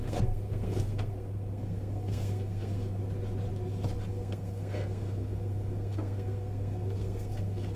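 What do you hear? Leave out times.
Paintbrush working acrylic paint on a sheet of paper: faint scratchy strokes and dabs.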